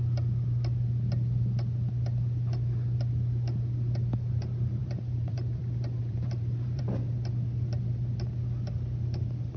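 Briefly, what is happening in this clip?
Vintage German two-weight cuckoo clock ticking, its pendulum escapement beating a quick, even rhythm over a steady low hum.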